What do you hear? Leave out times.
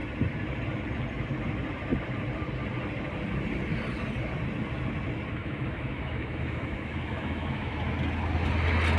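Steady traffic rumble with several vehicles passing by in turn, each swelling up and fading away.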